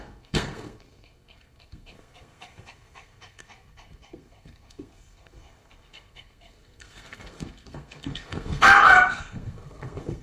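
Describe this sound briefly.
Two dogs, a beagle puppy and a small terrier cross, playing: quiet scattered clicks and scuffles.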